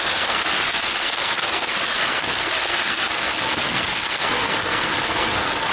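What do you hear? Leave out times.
Chicken deep-frying in hot oil: a steady, dense sizzle.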